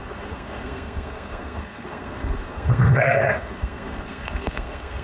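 A sheep bleats once, loudly and briefly, about two and a half seconds in. Two sharp knocks follow near the end.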